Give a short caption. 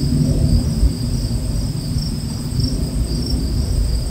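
Insect chorus, like crickets: a steady, high, pulsing trill.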